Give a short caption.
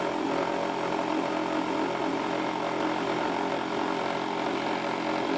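AEG 12 V multi-tool with its Omnipro reciprocating saw head, a coarse 6-teeth-per-inch wood blade, cutting through a 50 by 50 mm block of Tasmanian oak hardwood.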